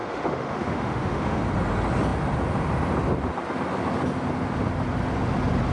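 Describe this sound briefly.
Crawler bulldozer's diesel engine working hard as it pushes dirt, a steady loud drone whose pitch rises and falls with the load.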